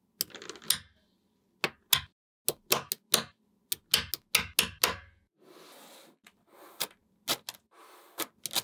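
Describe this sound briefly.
Small magnetic balls clicking sharply as rows and blocks of them snap together and are pressed into place. Longer stretches of dense clattering come between the separate clicks.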